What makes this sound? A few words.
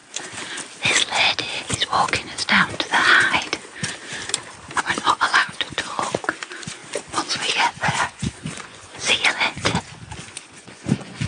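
whispering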